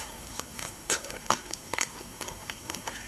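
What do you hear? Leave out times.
Bites into a white-chocolate-coated ice cream bar, recorded close for ASMR. The thin chocolate shell cracks in scattered sharp clicks and crackles, along with chewing and mouth sounds.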